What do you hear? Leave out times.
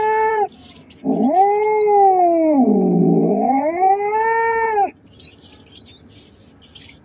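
A cat yowling: two long, drawn-out wails that rise and fall in pitch.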